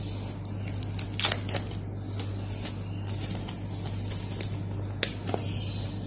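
Steamed vazhana leaves crinkling and tearing as a leaf-wrapped kottappam is peeled open, with small irregular crackles and clicks.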